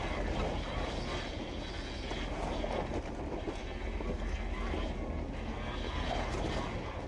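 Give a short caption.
Jeep Wrangler TJ's engine running steadily at a slow rock crawl, a low hum, with scattered sharp knocks and creaks as the tyres and chassis work over rocks on a steep descent.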